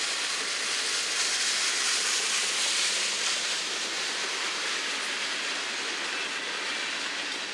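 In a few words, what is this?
freight train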